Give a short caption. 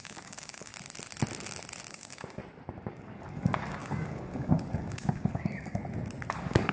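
Consumer fountain fireworks spraying sparks: a continuous crackling hiss dense with small pops, dipping briefly a few times.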